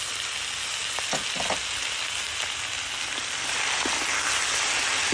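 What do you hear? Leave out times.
Wooden spatula clicking and scraping in a steel wok over low background frying.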